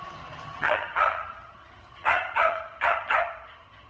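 Shetland sheepdog barking while running an agility course: six short, sharp barks in three quick pairs.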